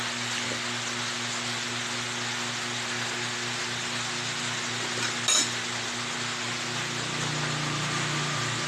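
A single sharp clink of a metal spoon set down against a ceramic bowl about five and a half seconds in, over a steady low hum.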